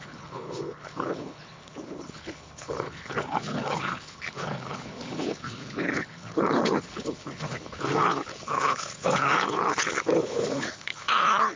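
Puppies growling and yipping in short, uneven bursts as they play-fight, busier and louder in the second half.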